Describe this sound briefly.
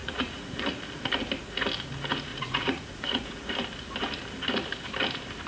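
Boots of a column of soldiers marching in step.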